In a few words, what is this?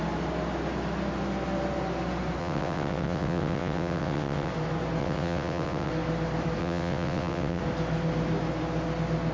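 crane engine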